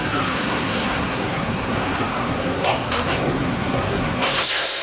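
CNC horizontal machining center running: a steady mechanical hum with hiss, a couple of short clicks about three seconds in, and a louder hiss for about a second near the end.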